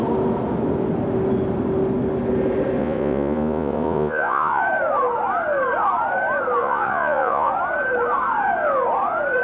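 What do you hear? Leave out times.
Several vehicle sirens wailing together, their rising and falling sweeps overlapping out of step.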